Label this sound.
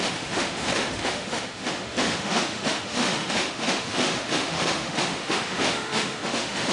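crowd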